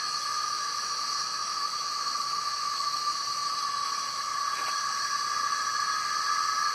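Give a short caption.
Chorus of male cicadas singing in the trees, a steady high-pitched drone at several pitches at once; it is the males' mating call to attract females.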